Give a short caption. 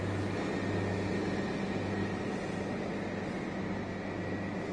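Train running, with a high whine that slowly rises in pitch over a steady low hum.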